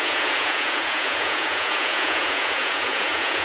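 Heavy rain pouring steadily onto a concrete rooftop, an even, unbroken hiss.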